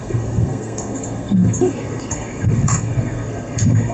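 Small scattered clicks and soft knocks as a metal bobbin case is handled and fitted back into a Usha Janome Marvela sewing machine's bobbin compartment, after the thread jammed in the hook has been cleared. The sharpest click comes about three seconds in.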